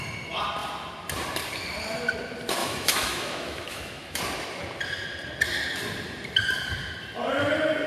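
Badminton rally: rackets striking a shuttlecock in sharp cracks roughly a second apart, echoing in a large hall.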